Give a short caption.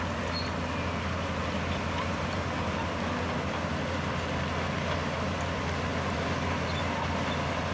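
Heavy diesel engine of construction machinery running steadily, growing gradually louder.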